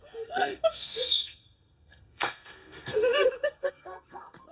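Two wooden boards slapped together once, giving a single sharp crack like a firework bang after a brief hush. Laughter comes before and after it.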